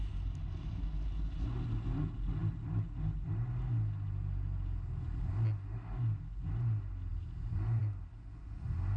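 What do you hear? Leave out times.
Personal watercraft engine running at speed with water rushing and spraying against the hull.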